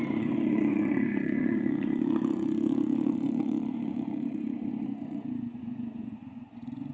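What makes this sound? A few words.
engine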